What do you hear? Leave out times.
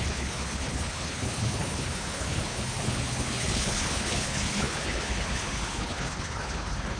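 Wet city street ambience: a steady hiss of traffic tyres on a rain-soaked road and falling rain, over a low engine rumble.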